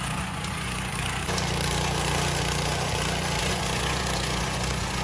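Craftsman rear-tine tiller's small petrol engine running under load as the tines churn through weedy soil. It is a steady engine sound that gets a little louder about one and a half seconds in.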